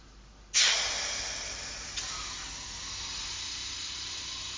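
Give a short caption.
A few faint clicks.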